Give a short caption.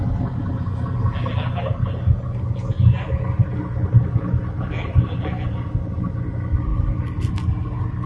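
Truck driving simulator's engine sound: a steady low rumble with a few overtones that hold their pitch, with scattered light clicks and knocks.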